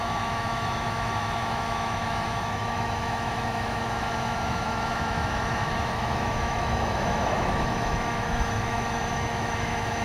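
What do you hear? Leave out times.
Master 1500-watt heat gun running steadily, its fan blowing with a motor hum, heating a vinyl decal on the car's paint.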